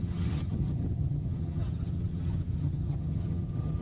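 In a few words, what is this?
amusement ride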